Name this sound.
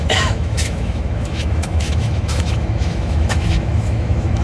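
cough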